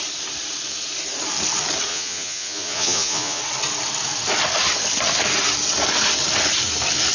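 Tap water running steadily in a sink onto a reusable oven liner as burnt-on pie boil-over is scraped off it, with a few short scrapes.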